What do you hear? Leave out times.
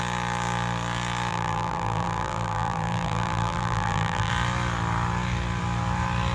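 Several ATV engines, among them a Can-Am Renegade, running hard as the quads churn through mud. There is a steady engine drone throughout.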